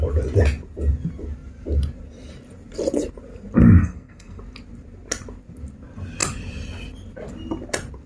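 A person eating soft dhido by hand: quiet, irregular chewing and mouth noises, with one louder mouth sound about three and a half seconds in and a few sharp clicks in the second half.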